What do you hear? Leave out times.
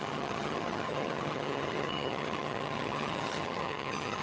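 Steady rumbling noise of a moving vehicle.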